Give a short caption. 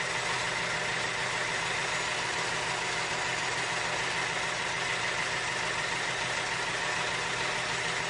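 A tractor engine idling, a steady, unchanging hum that holds the same pitch and level throughout.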